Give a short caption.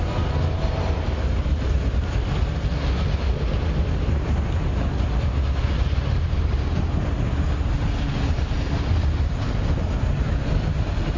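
CSX freight train of autorack cars rolling past: a steady, loud rumble of steel wheels on the rails that runs on without a break.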